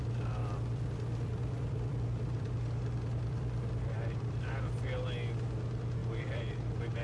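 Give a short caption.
Steady low drone of a semi-truck's diesel engine and road noise heard inside the cab at highway speed, with a person's voice going on over it throughout.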